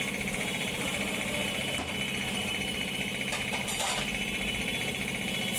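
Tyre-changing machinery running with a steady mechanical hum while a motorcycle tyre is worked onto its rim, with a few sharp clicks about three and a half to four seconds in.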